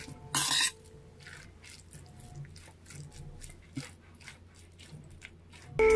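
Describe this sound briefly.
Metal spoon mixing bean sprouts and rice in a stainless steel bowl: scattered scrapes and clinks against the bowl.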